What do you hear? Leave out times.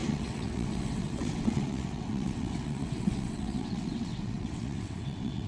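Chinese-built passenger coaches of an intercity train rolling past.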